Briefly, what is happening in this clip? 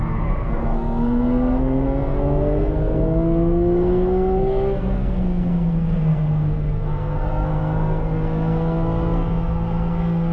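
Porsche 718 Cayman GT4 RS's 4.0-litre naturally aspirated flat-six on a hot lap, heard from inside the cabin. The revs climb and fall back with the gear changes.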